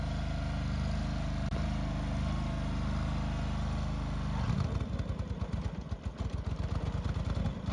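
Cub Cadet garden tractor engine running. It holds a steady note for the first half, then about halfway through turns into an uneven, pulsing beat, and it evens out again near the end.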